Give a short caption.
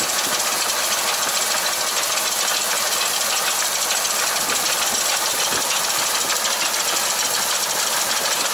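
Kubota KL tractor's diesel engine running steadily as it pulls a twin rotary rake gathering rice straw, under a continuous hiss.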